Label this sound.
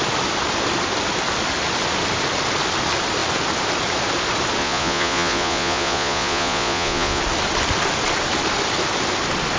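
stream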